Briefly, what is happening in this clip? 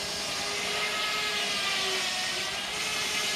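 Large circular sawmill blade, belt-driven by a steam traction engine, runs with a steady, fast, even machine rhythm.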